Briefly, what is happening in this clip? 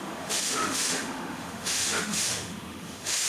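Sharp, hissing breaths out through the nose in time with air-punching.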